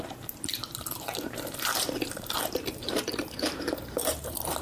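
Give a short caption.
Close-miked chewing of a fresh Vietnamese spring roll (rice paper wrapped around shrimp, pork belly, lettuce, herbs and vermicelli): irregular wet crunching and mouth clicks.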